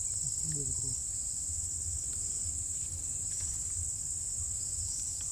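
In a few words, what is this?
insects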